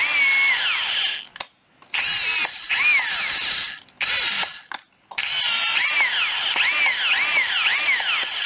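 Hilti TE 6-A36 cordless brushless rotary hammer running free in drill mode, its motor whining up to speed and winding down with each squeeze of the variable-speed trigger. There are a few separate runs, then in the last few seconds the pitch rises and falls about twice a second as the trigger is feathered. It runs smoothly.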